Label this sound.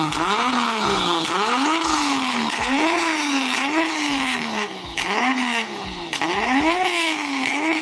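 car engine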